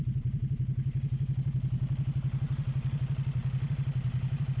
Sound effects > Other mechanisms, engines, machines
puhelin clip prätkä (4)
Description (Motorcycle) "Motorcycle Idling: distinctive clicking of desmodromic valves, moving pistons, rhythmic thumping exhaust. High-detail engine textures recorded from close proximity. Captured with a OnePlus Nord 3 in Klaukkala. The motorcycle recorded was a Ducati Supersport 2019."
Ducati, Motorcycle, Supersport